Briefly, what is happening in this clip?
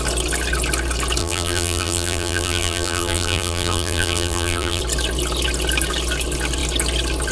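Aquarium water circulating, with a steady trickling and splashing of water and a low hum beneath it.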